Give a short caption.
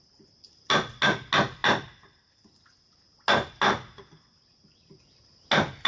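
Hammer striking a chisel into a wooden beam to cut a mortise: sharp knocks in quick runs of three to five.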